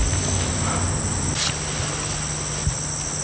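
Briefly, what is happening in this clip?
Steady high-pitched insect chorus.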